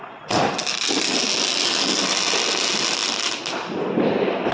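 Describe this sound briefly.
'Laser show' firecracker going off.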